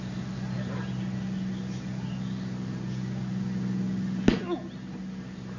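A kick landing on a hand-held padded kicking shield: one sharp thud about four and a half seconds in, over a steady low hum on the old recording.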